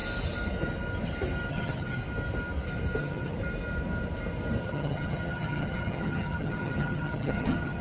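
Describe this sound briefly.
Commuter coaches and an HSP46 diesel locomotive rolling past a grade crossing: a steady rumble of wheels on rail, with the crossing warning bell ringing throughout.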